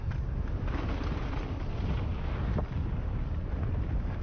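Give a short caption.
Wind buffeting the microphone of a camera riding along on a downhill mountain bike at speed: a steady heavy rumble and hiss with scattered knocks.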